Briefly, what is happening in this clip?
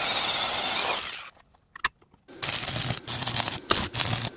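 Angle grinder running against the steel counterweight boxes, a steady grinding whine that wavers as it bears on the metal, with short breaks.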